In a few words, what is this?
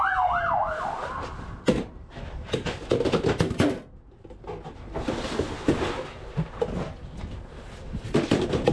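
siren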